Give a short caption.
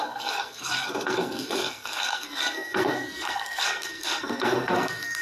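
Wooden spatula stirring and scraping a clam fry around a nonstick pan.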